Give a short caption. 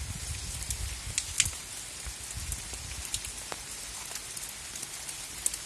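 Steady rain falling on leaves and soil, with many single drops ticking sharply close by, and a low rumble that swells and fades at times.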